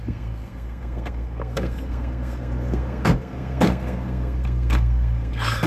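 Glovebox of a Rover Streetwise being opened: a few sharp plastic clicks from the handle and latch, then a longer clatter near the end as the lid swings down. Under it runs the steady low hum of the car's 1.4 K-series engine idling.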